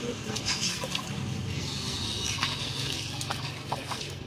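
Water in a bucket being splashed and dribbled by hand over a young pigeon as it is bathed, with irregular small splashes and trickles.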